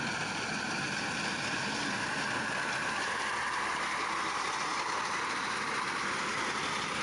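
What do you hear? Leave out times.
Massey Ferguson 385 tractor's four-cylinder diesel engine running steadily while driving a front-mounted wheat reaper through standing wheat.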